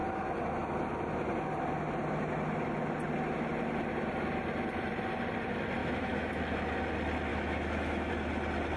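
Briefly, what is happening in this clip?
Freight train rolling slowly past at close range: covered hopper cars' wheels running on the rails with a steady high tone, joined by the diesel engines of Norfolk Southern road-switcher locomotives as they come alongside.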